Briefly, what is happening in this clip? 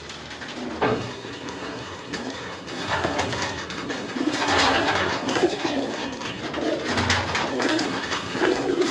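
A flock of domestic pigeons cooing continuously in a small enclosed loft, many birds overlapping. A few brief louder noises stand out.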